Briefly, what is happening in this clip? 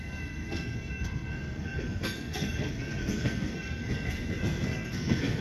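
Freight train cars rolling past at close range: a steady rumble of wheels on rail.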